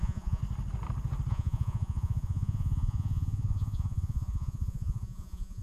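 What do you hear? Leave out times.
Small motorcycle engine running at a steady pace.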